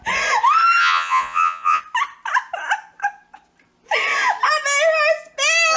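Women laughing hard: high-pitched giggles and squeals in quick pulsing bursts, breaking off for a moment about three and a half seconds in, then rising into long squealing laughter.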